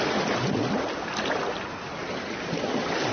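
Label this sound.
birds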